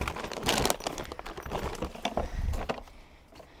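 Things being packed into a hard plastic storage box: a run of light knocks, clicks and rustles that dies down about three seconds in.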